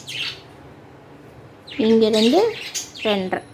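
Two short squawk-like bird calls, the first sliding up in pitch about one and a half seconds in, the second sliding down about a second later. Between and around them, soft scratchy strokes of tailor's chalk drawn along a steel ruler on cotton fabric.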